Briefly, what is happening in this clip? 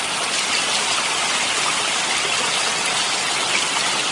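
Waterfall: a steady, unbroken rush of water, hissy rather than deep, with no change over the whole stretch.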